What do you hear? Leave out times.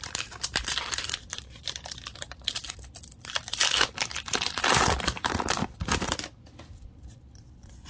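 Pokémon Temporal Forces booster pack's foil wrapper being torn open and crinkled by hand.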